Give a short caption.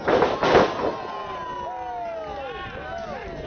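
Wrestling ring: a rapid series of thuds and slaps as wrestlers strike each other and hit the canvas.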